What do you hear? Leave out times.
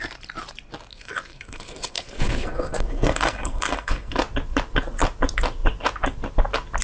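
Close-miked mouth sounds of eating: wet chewing of soft jelly, with rapid small crunches.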